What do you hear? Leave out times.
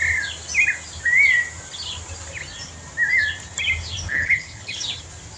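Birds chirping.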